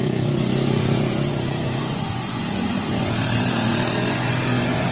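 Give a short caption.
Light diesel trucks' engines labouring on a steep uphill climb.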